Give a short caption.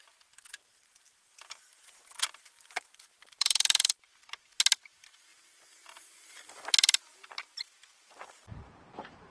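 Handheld camera being handled and moved.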